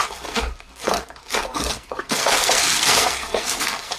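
Shopping bag crinkling and rustling as it is handled, in a string of short crackles with a longer, denser rustle about two and a half seconds in.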